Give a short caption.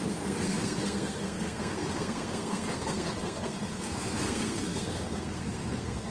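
Freight train cars, covered hoppers and boxcars, rolling past close by: a steady rumble with the clatter of wheels over rail joints.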